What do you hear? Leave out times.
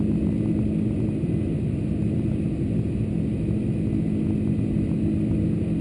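Boeing 747-400's four General Electric CF6-80C2 turbofans at takeoff thrust, heard inside the cabin: loud, steady engine noise with a low steady hum as the jumbo finishes its takeoff roll, lifts off and climbs.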